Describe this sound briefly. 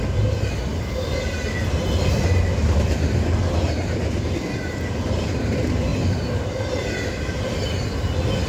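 Norfolk Southern diesel locomotive sounding one long multi-note horn chord as it approaches.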